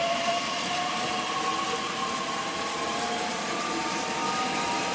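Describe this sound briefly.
A Berlin S-Bahn electric train runs past along the platform with a loud rumble. After a cut, a DB regional electric multiple unit accelerates away, its traction motors whining up in pitch as it fades into the distance.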